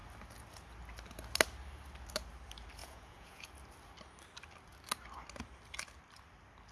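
German Shepherd gnawing a lamb shank bone: scattered sharp cracks and crunches of teeth on bone, the loudest about one and a half seconds in. They come over a steady low rumble.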